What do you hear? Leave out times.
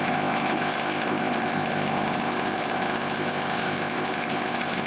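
British Seagull two-stroke outboard motor running steadily in a test tank.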